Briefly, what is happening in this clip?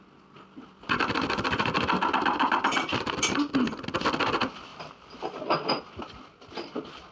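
Close handling noises.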